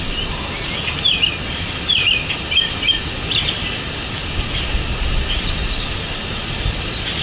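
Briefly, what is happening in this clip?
Small songbirds chirping: short, sharp, high chirps in quick clusters.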